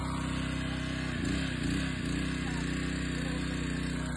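An engine running steadily at a constant speed.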